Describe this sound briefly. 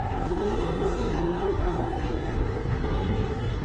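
Mumbai suburban electric local train running along the track, heard from the open doorway: a steady rumble of wheels and air.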